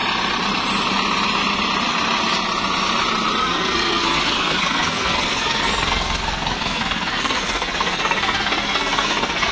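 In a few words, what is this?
truck engine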